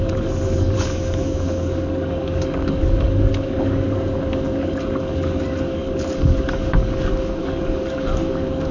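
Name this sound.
trolling motor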